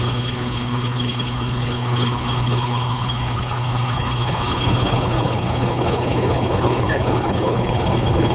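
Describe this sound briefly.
A vehicle engine idling steadily, heard from inside the car.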